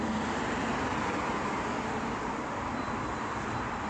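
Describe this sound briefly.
Road traffic.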